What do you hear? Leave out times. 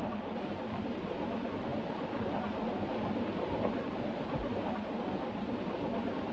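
Steady running noise of a train in motion.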